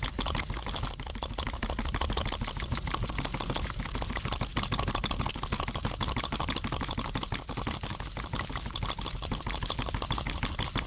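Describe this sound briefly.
Small electric motor turning the drum of a miniature homemade concrete mixer loaded with wet mix, running steadily with a fast, even rattle.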